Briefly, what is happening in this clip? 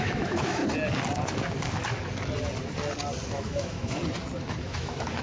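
A thoroughbred's hooves walking on a gravel path as it is led, with people talking in the background.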